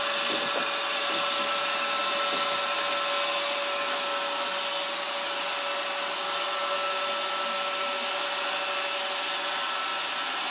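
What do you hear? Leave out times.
Roomba robot vacuum running across a pool table's felt: a steady whirring with a thin high motor whine.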